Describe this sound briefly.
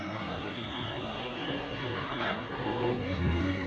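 Heavy road traffic close by: the engines of trucks, a bus, cars and auto-rickshaws running in a steady din, with vehicle horns tooting briefly now and then.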